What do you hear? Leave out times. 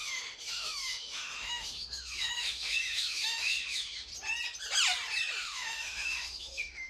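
A flock of Alexandrine parakeets squawking continuously, many short calls falling in pitch and overlapping one another.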